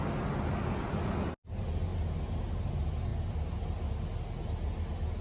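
Cabin noise inside a moving public transit bus: engine and road noise as a loud, steady rumble with a deep low end. It cuts out for an instant about one and a half seconds in, then resumes.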